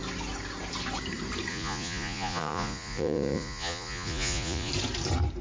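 Water running from a kitchen mixer tap into a stainless steel sink while hands are rinsed under it, with a few louder splashes about two and a half seconds in. The water stops near the end.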